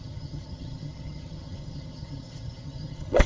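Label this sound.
golf club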